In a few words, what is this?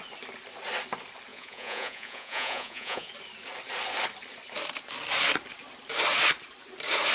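knife chopping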